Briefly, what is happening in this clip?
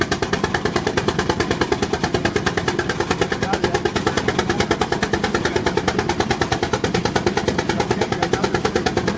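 Baker Uniflow steam traction engine working hard under load on a Prony brake, its exhaust beating in a fast, even rhythm without a break.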